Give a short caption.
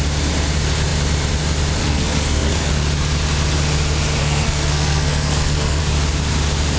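Light aircraft's engine and propeller droning at a steady, unchanging pitch in flight, heard from inside the cockpit.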